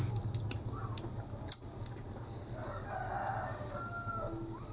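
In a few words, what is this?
rooster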